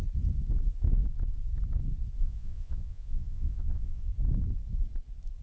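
Wind buffeting an open-air microphone: a loud, gusting low rumble with scattered soft pops.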